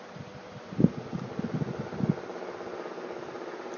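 A steady mechanical hum, with a cluster of soft low thumps about a second in, the first of them the sharpest.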